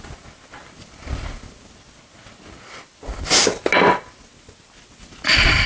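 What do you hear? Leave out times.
Intermittent kitchen handling noises as dough is worked for the next batch of pirozhki: a few short rustling scrapes and soft thumps.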